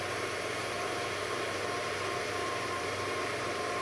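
KitchenAid stand mixer running steadily at speed 4, its motor humming as the whisk beats egg whites and sugar for meringue.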